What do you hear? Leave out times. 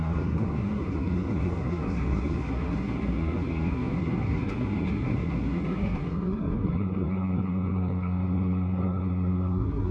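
Chevy Silverado pro race truck's engine at racing speed, heard from inside the cab.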